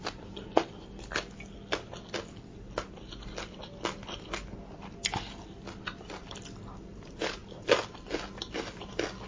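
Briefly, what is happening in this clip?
Close-miked chewing and crunching of spicy green papaya salad with raw shrimp and rice noodles: wet, crisp bites and mouth clicks coming irregularly throughout.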